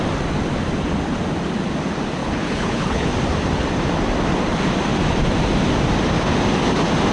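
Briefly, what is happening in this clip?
Surf washing and breaking on a sandy beach, a steady rush of water that swells and eases, with some wind buffeting the microphone.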